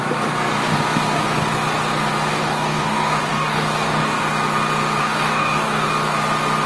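A steady machine hum, like an engine idling, holding a few fixed pitches without change.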